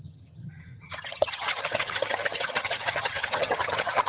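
A hand splashing and churning muddy water in a basin: a busy, unbroken run of splashes that starts about a second in.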